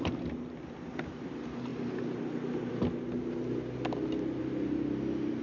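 Boat motor humming steadily, with a few sharp clicks and knocks from gear on the deck.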